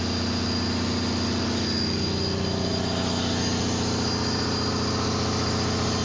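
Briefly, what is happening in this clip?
John Deere 6068HF485 6.8-litre inline-six turbodiesel engine running at a steady speed, with a faint high whine above the engine note.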